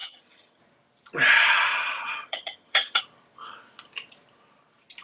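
A long breath out lasting about a second, then a few sharp clicks of a fork against a steel pot and soft mouth sounds of eating hot macaroni and cheese.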